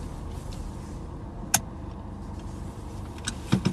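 Steady low rumble of a car moving slowly, heard from inside the cabin. One sharp click a little under two seconds in, and a few more clicks near the end.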